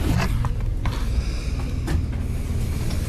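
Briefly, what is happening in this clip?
A man breathing hard after exercising.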